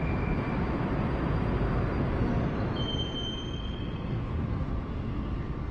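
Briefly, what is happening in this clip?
Metro train standing at a station platform.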